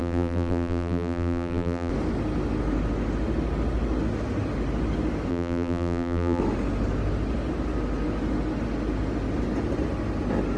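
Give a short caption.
Heavy diesel vehicle's engine running steadily, heard from on board as it moves slowly along a sand track.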